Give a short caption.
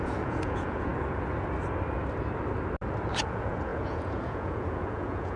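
Aircraft engines heard from an airport observation deck: a steady rumble and hiss that slowly fades.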